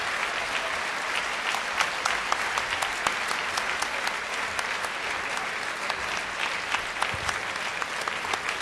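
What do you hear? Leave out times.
Audience applauding.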